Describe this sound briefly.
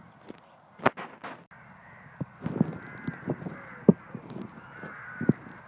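Birds calling steadily in the background.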